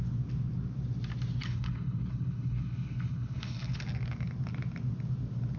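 A heavy glass bowl of cream handled on a granite counter and slid off a kitchen scale: a few light taps and scrapes, then one sharp knock near the end as the glass meets the stone. A steady low hum runs underneath throughout.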